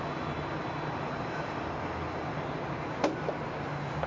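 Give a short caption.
Steady city din of traffic rising from far below a high-rise.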